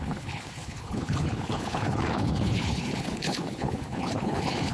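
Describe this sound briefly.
Wind rumbling and buffeting on the microphone aboard a small outrigger fishing boat at sea, over the wash of the water. It is an uneven, gusting noise with no steady engine note.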